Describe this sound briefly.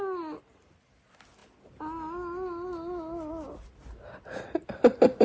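Cat yowling: a long call that rises and falls in pitch.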